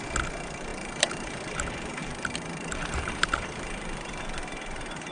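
Bicycle rolling fast downhill on a paved road: a steady rush of tyre and wind noise, with scattered light clicks.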